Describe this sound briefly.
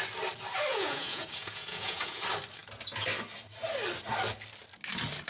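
Protective plastic film being peeled off the inside of a new refrigerator: continuous crackling and tearing of thin plastic with a few short squeaks.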